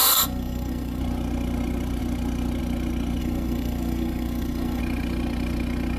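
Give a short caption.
Locomotive air brake valve venting brake pipe air for a brake application (a set) during an air brake leakage test.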